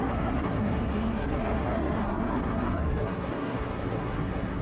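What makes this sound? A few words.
jet engine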